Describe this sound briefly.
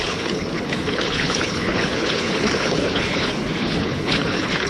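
Wind buffeting the microphone and water rushing and splashing against a surfski's hull as it moves through choppy sea.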